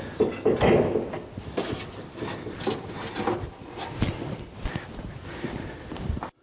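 Irregular knocks, clunks and taps of sheet-steel chassis rail and inner fender panels being pushed and settled into position by hand. The loudest clunk comes about half a second in, and the sound cuts off abruptly near the end.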